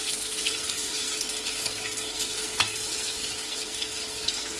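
Whole boiled potatoes sizzling steadily as they fry in hot oil in a kadhai, with a spatula stirring them. There is a single sharp knock about two and a half seconds in.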